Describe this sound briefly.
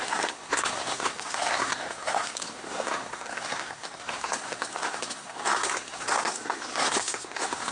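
Footsteps and rustling of people walking over rough ground in the dark: a steady run of irregular crunches and clicks, with handling noise mixed in.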